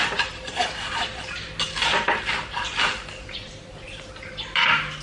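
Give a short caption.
Meat cleaver cutting up a raw whole chicken on a wooden cutting board: stretches of scraping and cutting through the meat, broken by irregular sharp knocks of the blade striking the board.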